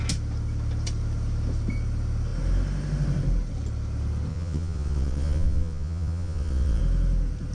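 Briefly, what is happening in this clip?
Motorhome engine running steadily at low revs while the vehicle creeps forward during slow parking manoeuvres.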